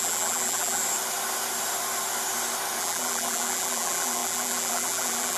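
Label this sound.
CNC router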